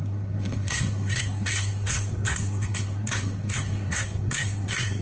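Hand-twisted pepper mill grinding black pepper: about a dozen short, crisp ratcheting clicks, roughly three a second, starting about a second in.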